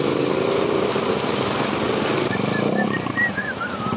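Motorcycle engine running under the rider as he rides in a group of motorcycles, rising in pitch as it accelerates in the first second or so. From about halfway through, a string of short high chirps sounds over the engine.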